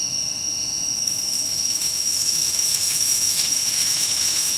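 Breadcrumb-coated skewered onion (kushikatsu) deep-frying in hot oil: a crackling sizzle that starts about a second in and grows denser. A steady high insect trill runs under it.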